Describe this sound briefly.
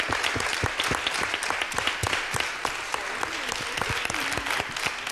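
Audience and panelists applauding.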